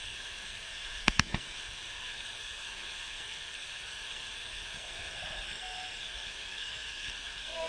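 Steady rush of water running out of a small dam that has been opened. Two sharp knocks come about a second in.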